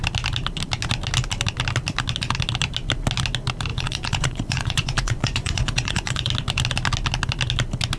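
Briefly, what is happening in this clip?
Continuous fast typing on a Klein Mont Cervin custom mechanical keyboard with factory-lubed Candy Vanilla switches: a dense stream of key clacks.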